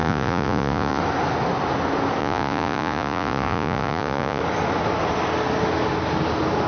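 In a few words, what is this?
turboprop aircraft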